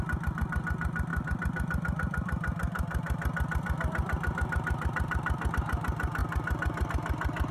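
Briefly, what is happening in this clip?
Kubota two-wheel walking tractor's single-cylinder diesel engine running steadily with a rapid, even thumping.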